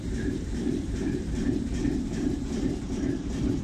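British Rail Class 08 diesel shunter D4095 moving slowly past, its diesel engine running with a heavy low rumble and a rhythmic beat about twice a second.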